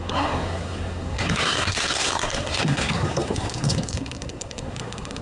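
A shiny plastic snack wrapper being crumpled, crackling loudly for a couple of seconds, followed by a run of faint fine crackles near the end.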